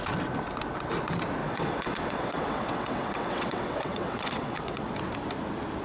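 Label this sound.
clicks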